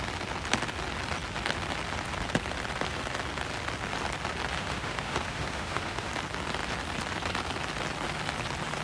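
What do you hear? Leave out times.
Steady rain falling on surfaces.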